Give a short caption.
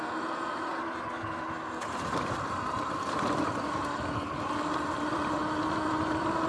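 Sur-Ron X electric dirt bike's motor whining as it rides, its pitch climbing slowly as speed builds, over the steady rushing noise of the tyres rolling across grass.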